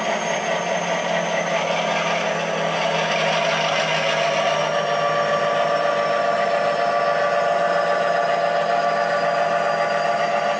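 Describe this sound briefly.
Sound decoder of an HO scale EMD GP7 model locomotive playing the rumble of a 567 diesel engine through the model's small speaker as the locomotive moves off.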